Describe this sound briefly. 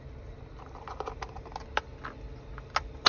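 A series of small clicks and taps.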